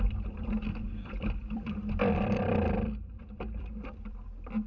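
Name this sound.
boat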